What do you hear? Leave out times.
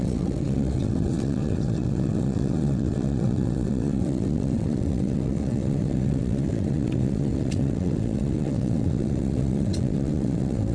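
Steady roar of an Airbus A330-200 airliner in flight, engines and airflow heard from inside the cabin.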